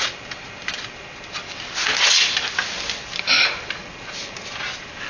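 Whitney hand punch scraping and sliding across a sheet-metal panel as its die point is dragged to find the center-punch mark, with a sharp metallic click about one and a half seconds in and a few short rasps after it.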